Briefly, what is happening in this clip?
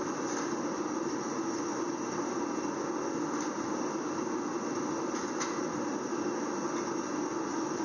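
Shop heater running loudly and steadily, with a few faint clicks over it.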